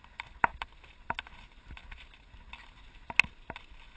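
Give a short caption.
Mountain bike riding over a rough, sandy dirt track, with frequent irregular rattles and knocks from the bike over the bumps. A steady low rumble of wind on the microphone runs underneath.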